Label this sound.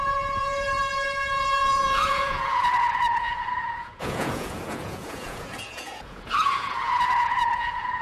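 train horn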